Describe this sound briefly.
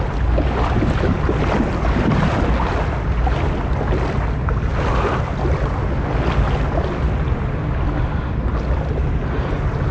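Light wind on the microphone and small waves lapping against a plastic fishing kayak's hull in shallow sea water.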